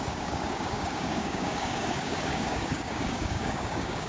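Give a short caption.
Ocean surf washing over a rock shelf and up the sand, a steady rushing noise that swells gently.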